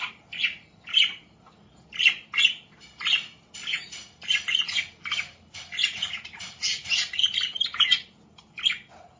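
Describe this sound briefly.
Budgerigars chirping and chattering in quick, irregular bursts, with many short clicks among the calls.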